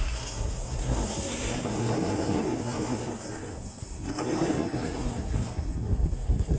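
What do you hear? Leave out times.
Wind rushing over a GoPro's microphone while snowboarding downhill.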